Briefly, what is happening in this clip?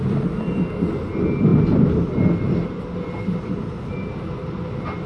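Interior running noise of a Queensland Rail SMU electric multiple unit under way.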